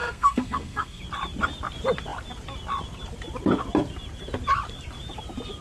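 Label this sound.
rooster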